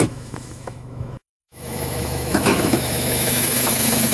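Hood release lever of a 2008 Toyota Corolla pulled, the hood latch letting go with one sharp click. After a break, a steady hum and hiss with a couple of light clicks, slowly growing louder.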